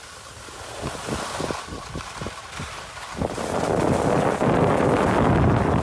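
Skis scraping and hissing over groomed snow while skiing downhill, with wind rushing over the microphone. Short scraping strokes fill the first half; from about halfway in, the wind noise builds and grows loud as speed picks up.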